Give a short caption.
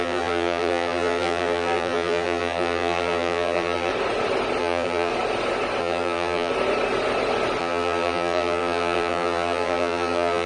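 Concrete mixer truck running steadily: a loud, even mechanical drone with a faint constant whine.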